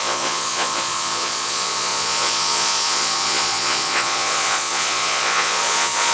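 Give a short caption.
Gravity-feed dual-action airbrush spraying paint: a steady hiss of compressed air that gets a little louder through the spray.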